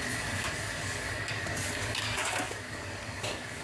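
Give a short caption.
Steady low machine hum with a faint high whine, typical of commercial kitchen equipment, with scattered clicks and knocks of utensils against stainless-steel trays.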